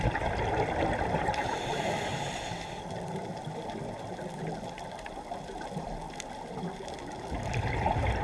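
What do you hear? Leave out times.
Scuba diver's regulator breathing underwater, heard muffled through a GoPro's underwater housing.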